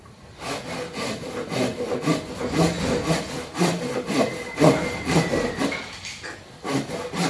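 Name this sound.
hand saw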